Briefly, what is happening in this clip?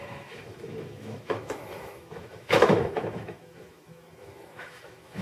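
A car battery being lifted out of its tray in the engine bay: knocks and scrapes of the battery case against the surrounding parts.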